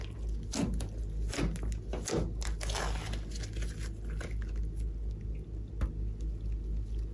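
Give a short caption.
A large glossy slime being squeezed, kneaded and pressed by hand.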